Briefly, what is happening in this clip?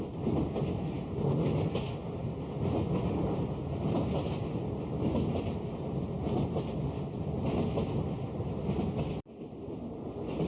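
Toy Vienna U6 metro train running on its sectional track, its motor and wheels rumbling and clattering steadily.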